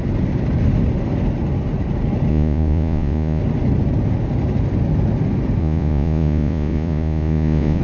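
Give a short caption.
Wind buffeting and road noise in a moving car with its windows rolled down: a loud, steady low rush.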